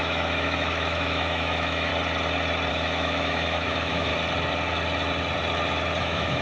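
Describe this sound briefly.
Diesel engine of a Russian-made farm tractor running hard under heavy load as it drags a loaded trailer through soft field, a steady deep drone that sags slowly in pitch as the engine lugs. It is pouring black exhaust smoke, the sign of an engine labouring and over-fuelling under the strain.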